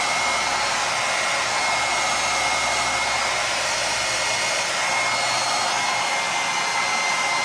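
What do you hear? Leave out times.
Handheld Revlon hair dryer blowing steadily, a constant rush of air with a thin high whine.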